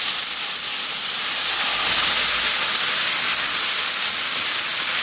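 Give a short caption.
Raw chicken breast sizzling in hot oil in a nonstick Teflon frying pan over high heat.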